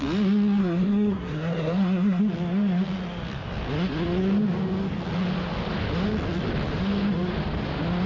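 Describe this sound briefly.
Motocross dirt bike engines racing, revving up and easing off again and again.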